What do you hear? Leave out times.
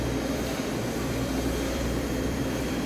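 Departing diesel-and-steam special train: a steady low engine drone with an even rushing hiss over it.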